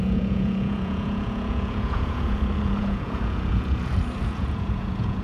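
A boat's motor running with a steady hum, under a constant low rumble of wind on the microphone; the hum weakens about two and a half seconds in.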